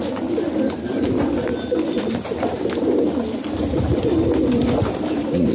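Highflyer pigeons cooing, several birds overlapping without a break.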